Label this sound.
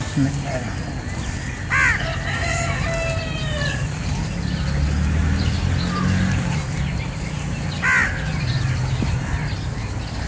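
crow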